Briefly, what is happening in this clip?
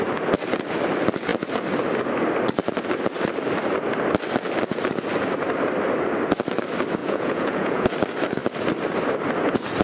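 Several Pyroweb Pyronator fireworks going off together: a loud, dense, unbroken crackle packed with rapid sharp pops.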